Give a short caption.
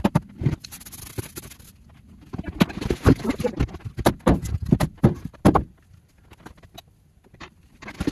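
Split firewood logs being carried in and set down by a wood stove.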